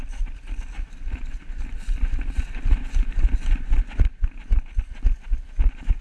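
Running footsteps crunching through dry fallen leaves, with heavy thuds from the jolting body-worn camera a few times a second.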